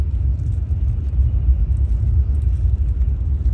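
Steady low rumble of a Tokaido Shinkansen Nozomi bullet train, heard from inside the passenger cabin.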